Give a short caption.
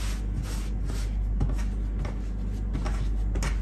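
Hands kneading a ball of shortcrust pastry dough on a floured worktop.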